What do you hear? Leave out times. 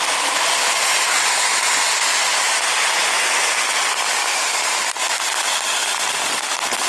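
Steady rushing hiss of fast-flowing floodwater in a swollen creek, with a few faint clicks.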